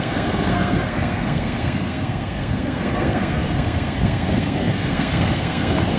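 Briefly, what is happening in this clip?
Sea surf breaking and washing up a pebble beach.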